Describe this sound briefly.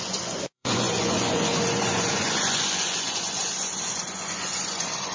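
Steady construction-site noise during a concrete pour: a concrete pump truck's engine running with a low hum under a constant hissing wash.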